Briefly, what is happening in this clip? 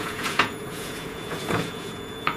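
Large paper schematic sheets rustling and crinkling as they are lifted and turned, in several short bursts, over a faint steady high-pitched tone.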